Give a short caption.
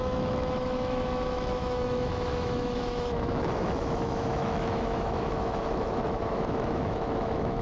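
Sport motorcycle engine running at steady cruising revs on a freeway, under heavy wind rush on the helmet-mounted microphone.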